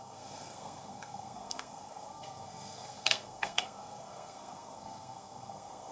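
Light clicks and taps of small board-game pieces, soldier tokens and population cubes, being set down on a table. The loudest two come close together about three seconds in, after a few softer ticks, over a faint steady hum.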